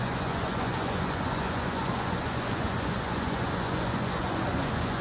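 Whitewater rapids and a waterfall rushing in a steady, unbroken roar.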